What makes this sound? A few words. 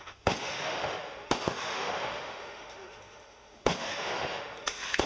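rifle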